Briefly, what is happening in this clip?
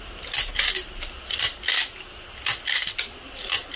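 Nabalis G10 Parallelogram balisong trainer being flipped open and closed as a sound test.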